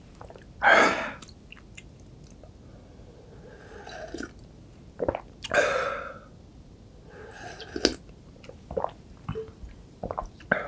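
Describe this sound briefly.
Close-up chewing of a roll of rice and kimchi wrapped in roasted seaweed (gim), with irregular bites, crunches and mouth clicks.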